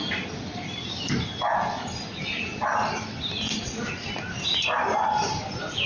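Birds chirping now and then, with short high chirps and three louder, lower calls spread through.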